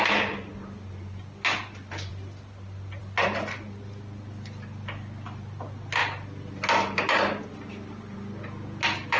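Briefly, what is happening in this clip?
Irregular metallic knocks and clinks, about a dozen sharp strikes, as the feed gearbox of a Schaublin 53 milling machine is worked into place by hand.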